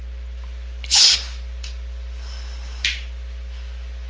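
A person sneezing once, sharply, about a second in, then a shorter, sharp sound about three seconds in, over a faint steady hum.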